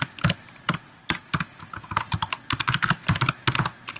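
Typing on a computer keyboard: irregular key clicks, with a quicker run of keystrokes near the end.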